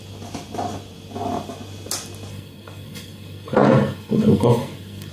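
Hands handling a cardboard phone box and the plastic-wrapped phone in its tray: faint scrapes and clicks, with a sudden louder handling noise about three and a half seconds in and a few smaller ones just after.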